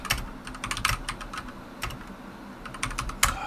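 Typing on a computer keyboard: irregular, fairly quiet key clicks, several half a second in short runs, as a comment is typed.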